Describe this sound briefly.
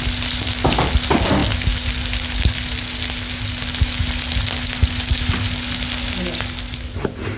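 Sliced garlic, shallots and green chilies sizzling in hot oil in an iron wok, stirred and scraped with a metal spatula.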